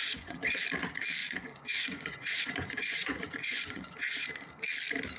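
Ratchet wrench clicking as it tightens the center bolt of a core chuck: about nine short rattles in an even rhythm, a little under two a second, one on each swing of the handle.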